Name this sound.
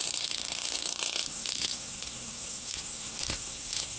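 cicada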